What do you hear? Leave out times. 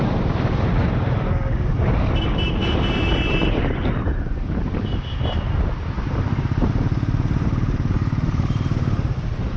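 Wind buffeting a motorcycle-mounted GoPro's microphone while riding, over the motorcycle's engine and the surrounding traffic, a steady heavy rumble.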